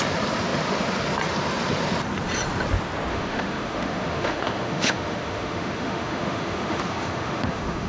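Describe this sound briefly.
Steady rush of a mountain stream.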